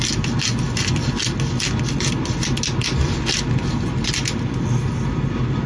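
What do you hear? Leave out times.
Pepper mill grinding black pepper.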